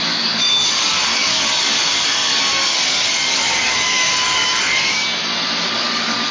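Shopsmith table saw with a hollow-ground planer blade running at speed and crosscutting a wooden board. The sound eases slightly about five seconds in.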